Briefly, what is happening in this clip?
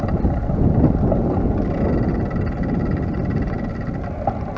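Wind rumbling on the microphone of a camera on the move, with a faint steady hum underneath.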